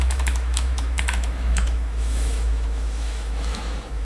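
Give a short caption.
Typing on a computer keyboard.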